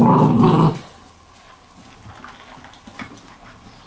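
A puppy growls once, for about a second, then goes quiet.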